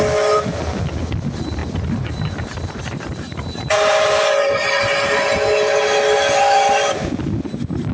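Whistle of Canadian Pacific 2816, a Hudson steam locomotive, sounding a chord of several notes: one blast ends about half a second in, and a second blast of about three seconds starts about three and a half seconds in. Under it the locomotive rumbles and clatters as it passes close by.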